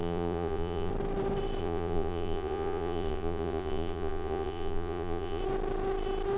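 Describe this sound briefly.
Electric motor and propeller of a small FPV plane running steadily in cruise, a loud whine whose pitch wavers only slightly.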